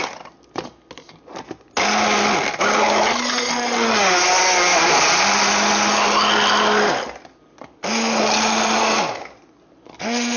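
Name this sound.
immersion blender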